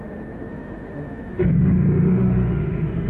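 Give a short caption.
Horror film soundtrack: a low, steady rumbling drone with a thin high tone running through it.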